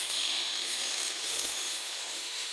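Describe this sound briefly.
A long chain of toy dominoes toppling one after another.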